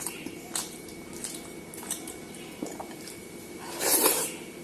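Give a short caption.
Hand-eating from a glass bowl of milk-soaked bread: frequent light clinks of fingers against the glass, with a few longer wet slurps as milk and bread are sucked off the fingers.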